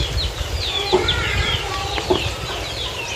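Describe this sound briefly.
Birds chirping in a quick, overlapping chatter of short, high, falling calls, over a faint low rumble.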